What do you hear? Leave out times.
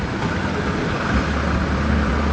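Diesel engine of an Alexander Dennis Enviro400 Trident double-decker bus idling, a steady low hum.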